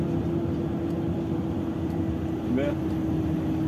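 Truck engine running at low speed, heard from inside the cab as a steady low drone with a steady hum over it.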